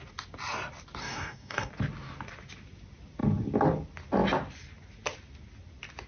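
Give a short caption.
Paper and stationery handled close to the microphone: irregular rustles, crinkles and soft taps.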